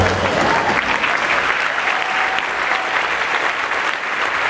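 Audience applauding steadily, a dense, continuous clapping.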